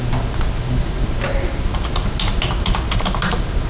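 Keys clicking as a phone number is typed in: a few scattered keystrokes, then a quick run of about a dozen in the second half.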